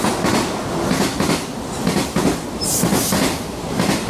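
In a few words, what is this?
freight train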